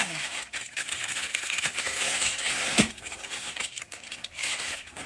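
Clear plastic wrapping on ring-bound notebooks crinkling and rustling as the notebooks are handled and lifted out of a cardboard box, with small clicks throughout and one sharp knock about three seconds in.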